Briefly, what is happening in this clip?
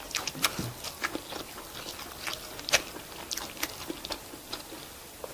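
Close-miked eating of okra soup with fish and chicken by hand: chewing and biting, with many irregular sharp wet mouth clicks and crunches.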